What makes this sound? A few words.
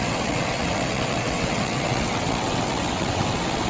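river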